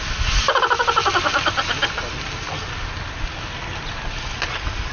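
Water spinach sizzling in a wok over an open wood fire: a steady hiss with a few sharp crackles from the burning sticks. About half a second in, a quick run of short high-pitched sounds lasts about a second and a half.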